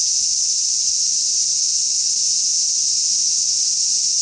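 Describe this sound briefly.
A steady, high-pitched insect drone, with a faint low hum beneath it and a few faint ticks.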